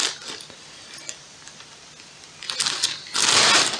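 Plastic courier mailer bag crinkling as it is handled. The crinkling dies away in the first half second, there are about two seconds of near silence, and then it comes back about three seconds in, louder near the end.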